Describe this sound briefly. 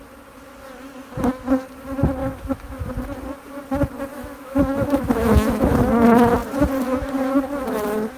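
Honeybee colony buzzing steadily over an open hive.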